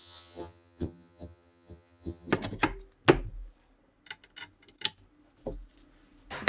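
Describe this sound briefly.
Reassembly handling of a TOZ-16 rifle.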